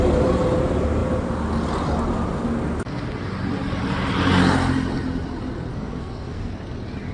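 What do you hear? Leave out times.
Street traffic: motor vehicles running close by with a steady engine hum.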